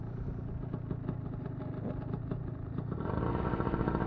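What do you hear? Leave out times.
Paramotor engine idling steadily.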